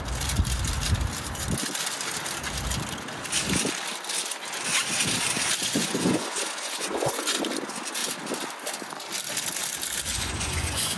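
Gloved hands peeling and cutting yellow onions on a wooden board: dry, papery onion skins crackling and rustling, with the crunch of onion being cut and handled.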